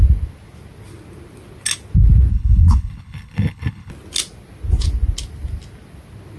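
Small parts of a Hot Wheels die-cast toy car being handled and fitted together: the plastic interior and windscreen pressed into the body, giving a few light clicks, two of them sharper, among soft bumps of fingers and parts.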